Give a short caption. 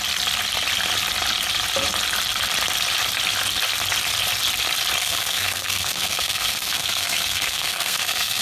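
Whole spices (bay leaves, fennel seeds, cinnamon) frying in hot oil in a nonstick pan, stirred with a wooden spatula.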